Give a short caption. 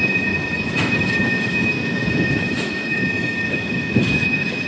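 Freight train of flatcars rolling past, the wheels rumbling on the rails with a steady high-pitched wheel squeal throughout.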